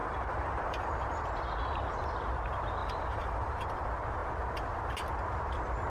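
A few light metal clicks as steel cross-bar pot supports are fitted onto a small folding steel stove, the sharpest about four and a half seconds in, over a steady low rumble and hiss.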